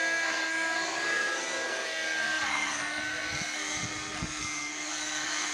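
Radio-controlled model helicopter in flight: a steady whine from its motor and rotor, the pitch drifting slightly as it manoeuvres. Wind buffets the microphone with low thumps.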